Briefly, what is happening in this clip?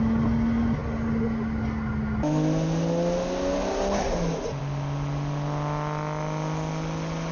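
Turbocharged 1JZ straight-six engine of a Toyota Chaser Tourer V running under steady load.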